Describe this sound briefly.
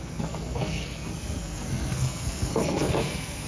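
Six-colour pad printing machine with conveyor running through its cycle: a steady hiss and hum.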